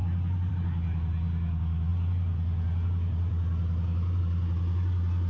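Drag-racing car engines idling at the starting line: a loud, steady low drone.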